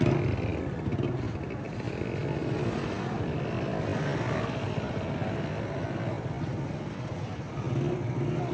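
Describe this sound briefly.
Busy street traffic.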